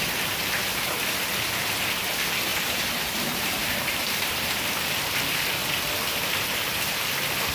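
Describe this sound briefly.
Heavy rain falling steadily, an even hiss of drops on concrete, walls and tiled roofs, with runoff streaming off the edge of a roof.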